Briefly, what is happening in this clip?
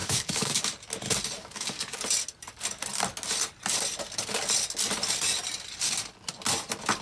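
White disposable plastic spoons and forks cracking, snapping and clattering as feet in fuzzy socks stamp on and crush them, in dense bursts of sharp clicks with short pauses between steps.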